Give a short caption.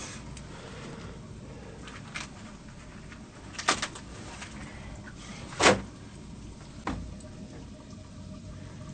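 Scattered sharp clicks and knocks over a low steady background.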